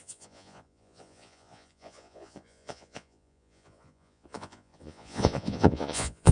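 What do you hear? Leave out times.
Glossy paper pages of a booklet being handled and turned.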